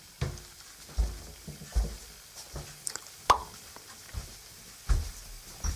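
Handheld camera jostled while its holder walks: low thumps at a walking pace, about one every 0.8 s, with a sharp click about three and a half seconds in.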